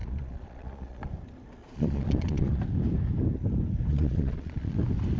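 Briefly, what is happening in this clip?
Mountain bike riding dirt singletrack: wind buffeting the microphone over a rumble of tyres on the trail, with scattered rattles and clicks from the bike.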